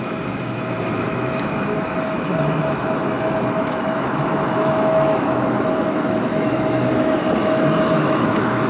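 Airbus A320neo jet on final approach, a distant engine noise with a steady whine on one pitch, growing slowly louder as the aircraft nears.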